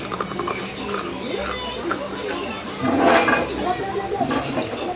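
Close-miked mouth sounds of eating into a microphone: a run of small wet clicks and smacks, with a louder noisy burst about three seconds in.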